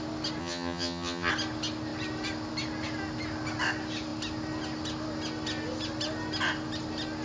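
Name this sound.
bird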